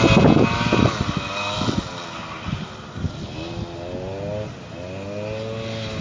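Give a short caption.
Suzuki LT80 quad's small two-stroke single-cylinder engine revving up and easing off again and again as the ATV is ridden hard in turns.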